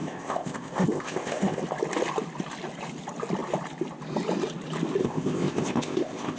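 Water splashing and trickling as a hooked wrasse thrashes at the surface while it is brought in, with irregular clicks and rustles of handling close to the microphone.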